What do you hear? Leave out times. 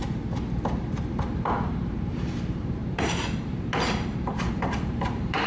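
Kitchen knife chopping cooked chicken on a wooden cutting board.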